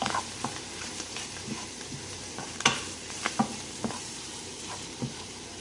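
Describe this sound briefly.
Wooden spoon stirring sliced mushrooms, onions and a tablespoon of flour in a sizzling nonstick frying pan, with frequent knocks and scrapes of the spoon against the pan over a steady frying hiss.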